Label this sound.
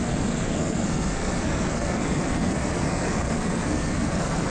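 waterfall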